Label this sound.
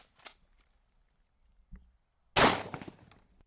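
shotgun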